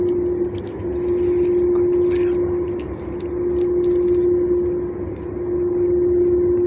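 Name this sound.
machine hum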